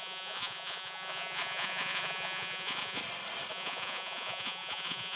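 Electric angle grinder with an abrasive disc grinding the steel edge of a machete blade: a steady, loud, hissing grind.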